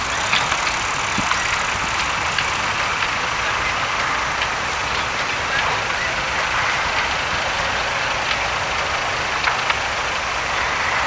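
Large fire burning along a derailed chemical freight train: a steady rushing noise with scattered sharp pops and crackles, the strongest pop about nine and a half seconds in.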